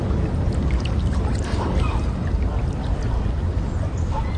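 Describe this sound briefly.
Ducks quacking in short scattered calls over a steady low rumble.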